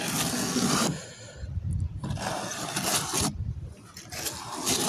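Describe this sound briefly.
Steel wire brush scrubbing wet, fire-charred wooden boards.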